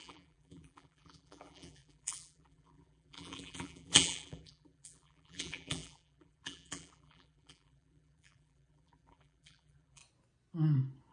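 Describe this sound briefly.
Metal spoon and fork clinking and scraping against a soup bowl in irregular clusters of sharp clinks, with pauses between.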